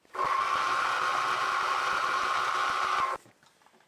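Milling machine with an end mill taking a final light cut on a small engine bearing cap: a steady whine with hiss that starts just after the beginning and stops abruptly about three and a half seconds in.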